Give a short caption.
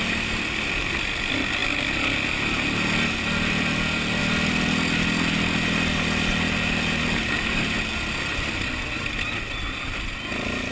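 Massey Ferguson quad bike's engine running while riding, close to the microphone.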